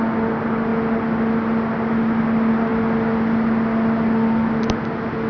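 Pelton hydraulic turbine running with a loud, steady noise and a steady hum. A couple of sharp clicks about four and a half seconds in.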